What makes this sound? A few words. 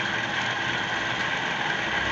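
churner motor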